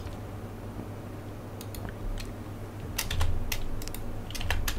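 Computer keyboard keys and mouse buttons clicking: a few single clicks, then quick clusters of keystrokes about three seconds in and again near the end, over a steady low hum.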